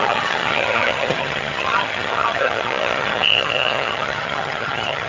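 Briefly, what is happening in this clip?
Scattered shouts and calls from spectators and players at a rugby match.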